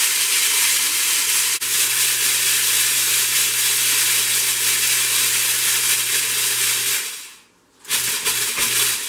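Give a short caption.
Countertop food processor running, grinding pretzels into crumbs.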